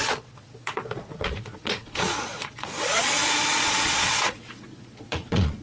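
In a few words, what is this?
cordless drill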